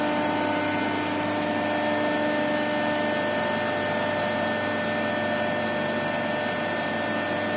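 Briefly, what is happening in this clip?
Hydraulic ironworker (punch-and-shear machine) running idle: a steady hum from its motor and hydraulic pump, several held tones over a noise bed, with no cutting stroke.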